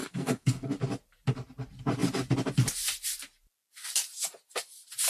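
Ballpoint pen writing: a dense run of quick scratchy strokes for about three seconds, then a pause and a few short, separate strokes.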